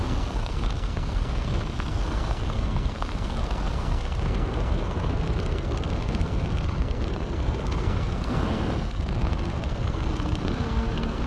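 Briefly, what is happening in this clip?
Steady rush of wind over the camera microphone during a parachute descent under canopy.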